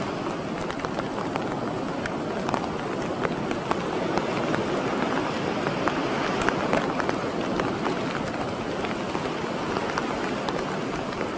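Steady rushing outdoor noise sprinkled with many small crackles and ticks.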